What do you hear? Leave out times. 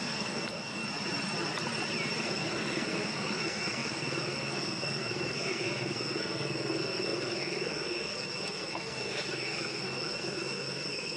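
Insects droning steadily at a high, even pitch.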